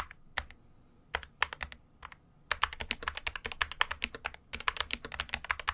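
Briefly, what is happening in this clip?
GamaKay MK61 mechanical keyboard with spray-lubed Gateron Optical Yellow linear switches being typed on at a steady pace on a desk mat: fast runs of key clacks broken by brief pauses.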